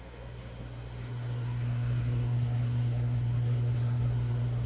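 Steady low electric hum from a laser engraver's running air and water pumps, swelling over the first two seconds and then holding even.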